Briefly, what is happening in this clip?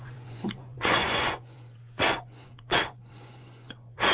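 A person's sharp, breathy puffs of air, four in all; the first and last are a little longer than the two quick ones between them.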